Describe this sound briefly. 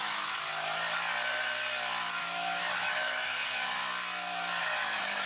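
Honda XL 125 single-cylinder four-stroke engine running under throttle as the dirt bike spins donuts.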